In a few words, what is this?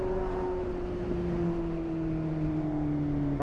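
motorcycle engine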